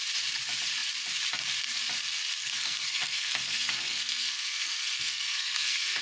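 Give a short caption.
Diced onions sizzling steadily in hot oil in a nonstick pot, with the scraping strokes of a silicone spatula stirring them: the onions are being sautéed until soft.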